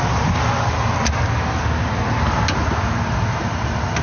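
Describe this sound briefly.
Steady low rumble with a few light clicks as a Milwaukee M18 cordless impact wrench with a socket on an extension is set onto a bolt.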